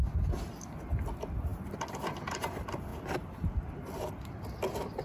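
Scattered light clicks and taps of wire ends and metal parts being handled at a water heater element's terminal block, with a few low thumps in the first half second.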